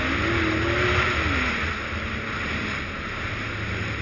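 Yamaha RS Vector GT snowmobile's four-stroke engine running under throttle as it crosses snow, heard from on board with a steady rushing noise. Its pitch rises and then sinks away over the first two seconds.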